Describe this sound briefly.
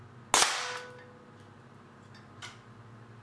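Two sharp shots from a homemade .177 BB air cannon.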